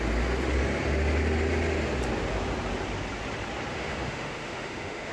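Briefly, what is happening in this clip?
Street traffic on a rain-wet road.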